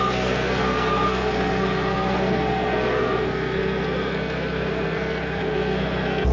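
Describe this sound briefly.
Bobcat T320 compact track loader's diesel engine running as the machine works.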